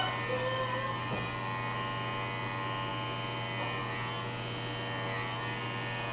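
Electric hair clippers buzzing steadily as a man's head is being shaved.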